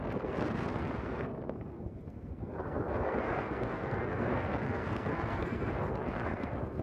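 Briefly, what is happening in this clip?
Wind rushing over the microphone at an open window of a moving car.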